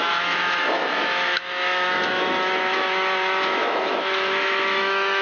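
Renault Clio V1600 rally car's engine running hard at high revs, heard from inside the cabin, with one quick break about one and a half seconds in as the driver changes gear.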